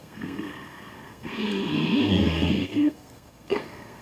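A person making snoring sounds: a short, quieter rasping breath, then a longer, louder snore with a wavering, rattling tone.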